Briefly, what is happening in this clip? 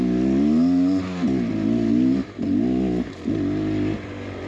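Two-stroke engine of a Beta X Trainer 300 dirt bike being ridden on a trail, its note rising and falling in quick swells as the throttle is worked, with a few brief dips where it drops off.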